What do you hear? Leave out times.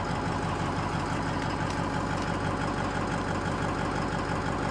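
Ford 6.0 Powerstroke V8 turbo-diesel idling steadily, heard from inside the truck's cab.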